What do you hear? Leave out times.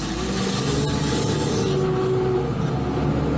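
New Holland W130 wheel loader's diesel engine running steadily under drive, heard from inside the operator's cab, with a steady hiss over it.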